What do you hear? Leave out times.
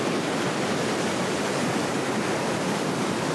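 Steady rush of a fast-flowing spring-fed stream, water tumbling without a break.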